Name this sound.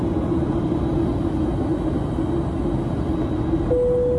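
airliner cabin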